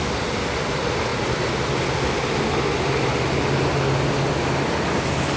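Steady outdoor background noise with a low mechanical hum that sets in about half a second in, and a single sharp click near the end.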